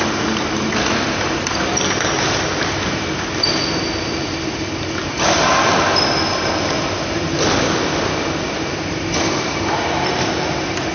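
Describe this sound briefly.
Table tennis ball clicking off bats and table during rallies, with a few short high squeaks between the hits.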